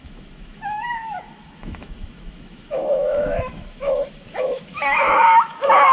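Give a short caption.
Rabbit-hunting dogs baying, likely on the rabbit's trail: a run of drawn-out, wavering calls that get longer and louder.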